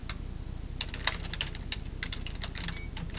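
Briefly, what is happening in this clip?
Computer keyboard keys clicking in short bursts of typing, with pauses between, over a steady low hum.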